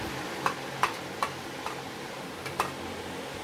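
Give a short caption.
Handling of wet poha dough.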